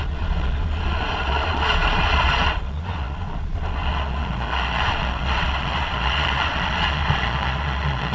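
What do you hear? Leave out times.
Motor yacht under way on open water: a steady deep rumble of wind buffeting the microphone.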